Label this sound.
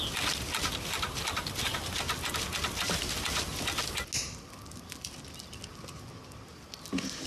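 tea plucking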